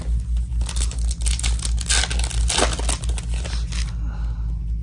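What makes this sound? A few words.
card pack wrapper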